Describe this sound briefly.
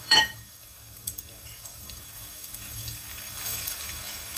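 A metal fork scraping and tapping against a bowl of breadcrumbs in many short strokes as a chicken piece is coated.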